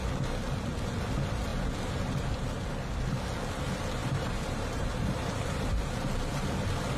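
Heavy tropical downpour heard from inside a moving car: a steady hiss of rain pelting the roof and windshield over a low rumble from the car driving through the wet street.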